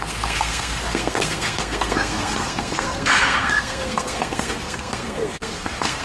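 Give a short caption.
Tennis balls being struck by rackets: a scattering of short, sharp pops and bounces, with voices calling in the background.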